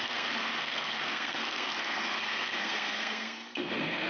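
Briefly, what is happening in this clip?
Electric mixer grinder (mixie) running at speed, wet-grinding fresh coconut pieces with green chilli, ginger and water into chutney.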